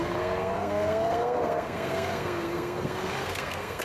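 A car engine accelerating, its pitch rising steadily for about two seconds, then dropping abruptly at a gear change and running on more evenly. A short sharp click near the end.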